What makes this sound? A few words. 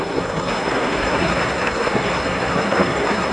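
stream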